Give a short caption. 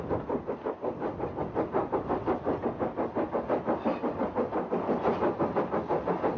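Lancashire and Yorkshire Railway 0-6-0 steam locomotive working a train.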